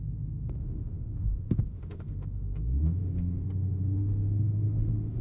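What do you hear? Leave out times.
BMW E92 M3's V8 engine running at low revs, heard from inside the cabin while driving through town.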